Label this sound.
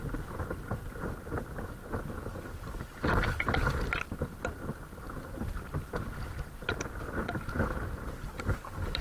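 paddling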